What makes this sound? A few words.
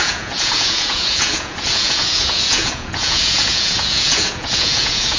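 pneumatic robot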